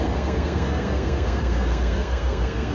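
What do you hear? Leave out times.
Shinkansen bullet train moving along the station platform.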